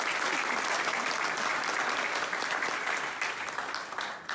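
Audience applauding, dense clapping that thins to a few last claps and dies out near the end.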